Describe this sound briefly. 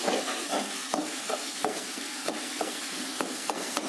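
Chicken and tomato masala sizzling in ghee in a metal karahi on a gas burner, with a metal spoon knocking and scraping against the pan as it is stirred.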